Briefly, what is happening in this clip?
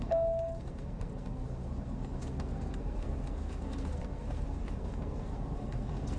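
Heavy motorhome's engine running as it drives, a steady hum with road noise and a few knocks.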